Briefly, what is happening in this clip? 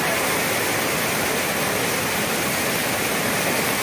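Floodwater torrent rushing past and over a concrete embankment, a steady, even noise with no let-up.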